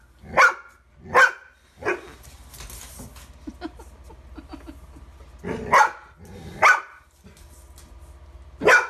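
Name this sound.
dog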